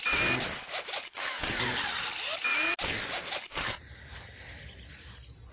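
A loud rushing noise with a few short squeals runs for about four seconds and cuts off abruptly. After it, crickets chirr steadily.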